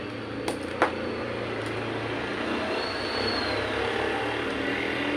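Two sharp clicks about half a second in, from a staple gun fastening a vinyl seat cover to a plastic motorcycle seat base, over a steady background rumble.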